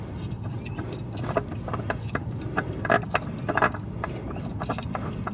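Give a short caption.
Irregular light clicks, taps and knocks of metal as a loosened oil filter is unscrewed by hand from a Honda Civic engine block.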